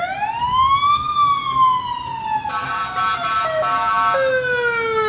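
A siren winds up in pitch, then slowly falls. A steady, many-toned horn-like blast sounds over it for about a second and a half in the middle. The siren cuts off abruptly near the end.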